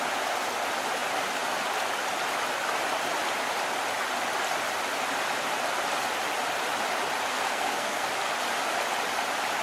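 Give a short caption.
Steady, even rushing noise with no distinct calls, tones or knocks.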